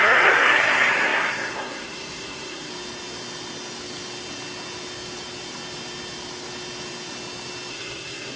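Theatre audience applause played through a TV speaker, dying away about one and a half seconds in. A steady low hum with a faint steady tone follows.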